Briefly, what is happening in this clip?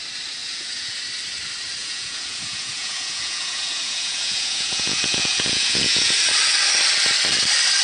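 ADRIA 0 gauge tinplate clockwork train running on the track: a high whirr from the wound spring motor and the wheels on the rails.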